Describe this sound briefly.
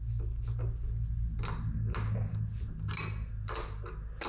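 Small hand wrench clinking against the caster bracket's bolt and nut as it is turned, a string of irregular metal clicks, over a steady low hum.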